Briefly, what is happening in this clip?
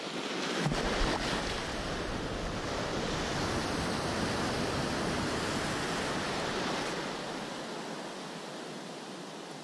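Ocean surf breaking and washing through the shallows, swelling and fading in slow surges, with wind rumbling on the microphone during the louder surges.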